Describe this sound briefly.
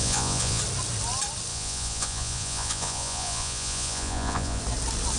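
Burger patty, sausages, bacon and egg sizzling on a flat-top griddle, a steady frying hiss.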